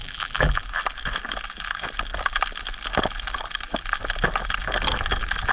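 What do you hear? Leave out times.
Water as heard by a camera underwater: gurgling and sloshing over a steady hiss.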